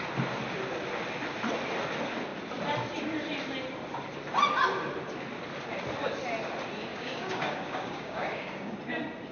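Water splashing and sloshing in a shallow holding pool as people wade and a shark and net are moved through it, under indistinct voices. A louder voice rises about four and a half seconds in.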